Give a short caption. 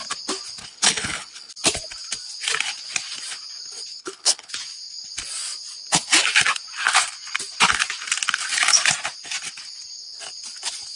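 Knife cutting into a bamboo shoot and its husk sheaths tearing away, heard as scattered sharp knocks and short bursts of tearing and scraping, busiest in a few clusters. A steady high-pitched insect drone runs underneath.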